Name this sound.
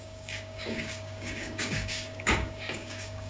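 kitchen items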